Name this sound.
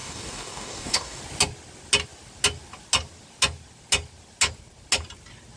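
hammer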